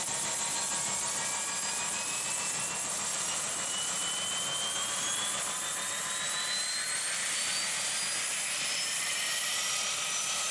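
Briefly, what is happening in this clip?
A Bell Huey-type helicopter's turbine engine spooling up with the main rotor turning.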